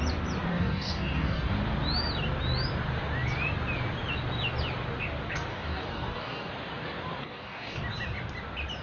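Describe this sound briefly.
Songbirds singing: a busy run of quick rising and falling whistles and chirps, with a few long, flat held notes. They sing over the steady rush of a fast-flowing river.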